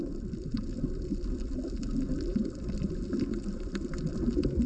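Water heard underwater through an action camera's housing: a low, dense bubbling and sloshing with scattered small clicks.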